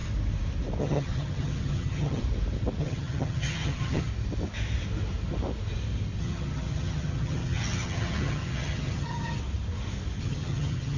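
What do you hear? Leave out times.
Norfolk Southern freight train rolling past, its cars making a steady heavy rumble.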